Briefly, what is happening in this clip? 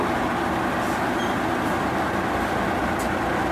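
Mitsubishi Fuso Aero Star (2PG-MP38FK) city bus's diesel engine and drivetrain running at a steady note, heard from inside the passenger cabin.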